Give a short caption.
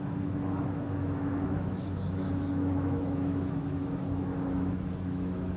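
A steady low engine hum holding a few even pitches, with a handful of faint, brief high chirps over it.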